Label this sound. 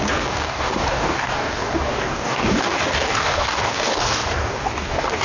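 sea waves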